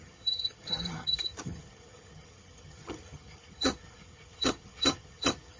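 Brother SE-400 embroidery machine's touchscreen beeping at each press of the layout arrow keys. There are three short high beeps about half a second in, then a run of five roughly every half second in the second half, with a single low thump near two seconds and a faint steady hum underneath.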